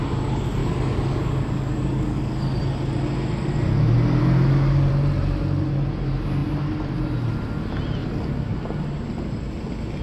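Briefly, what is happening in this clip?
A bus running.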